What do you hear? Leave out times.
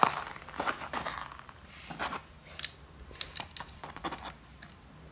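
Plastic LEGO Technic parts being handled and fitted together: irregular small clicks, taps and scrapes as pieces are picked up and pushed into place.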